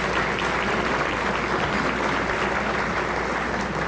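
Audience applauding: a dense, steady patter of clapping that eases off slightly near the end.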